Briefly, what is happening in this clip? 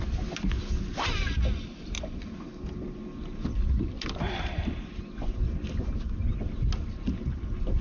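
Wind on the microphone and water lapping against a bass boat's hull, a steady low rumble, with scattered small clicks and knocks of rods and reels on the deck.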